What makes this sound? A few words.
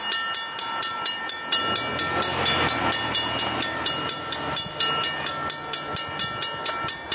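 train horn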